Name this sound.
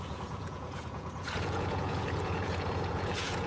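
engine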